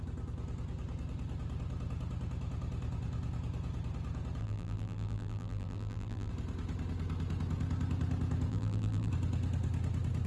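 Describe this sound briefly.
John Deere two-cylinder tractor engine, just started after sitting for a couple of months.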